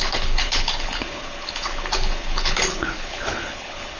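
Typing on a computer keyboard: soft, irregular keystrokes as a short chat message is typed out.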